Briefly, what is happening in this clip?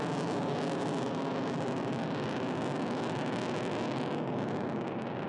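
Jet noise from an F-22 Raptor's two Pratt & Whitney F119 turbofan engines as the fighter climbs steeply.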